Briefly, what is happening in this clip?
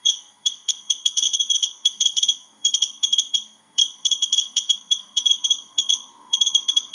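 Radex Geiger counter clicking rapidly, with dense runs of short high-pitched beeps, one for each detected particle. It is held over a watch with radium-painted hands, and the frequent counts show radioactivity well above background.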